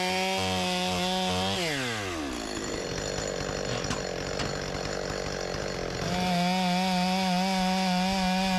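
Two-stroke gas chainsaw running at full throttle. About one and a half seconds in its pitch drops as the chain bites into the white oak timber, and it cuts under load for about four seconds. It then revs back up to a steady high whine as it clears the cut.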